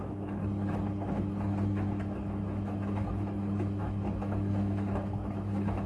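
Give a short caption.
Front-loading washing machine's drum motor running with a steady hum while the drum turns and tumbles wet laundry during the wash cycle.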